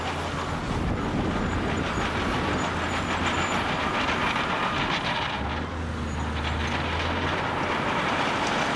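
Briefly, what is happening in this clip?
Large crawler bulldozer working: its diesel engine runs steadily while the steel tracks clank and rattle.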